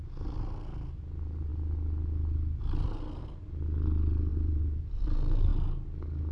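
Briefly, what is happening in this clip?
Fossa purring: a steady low rumble in long strokes.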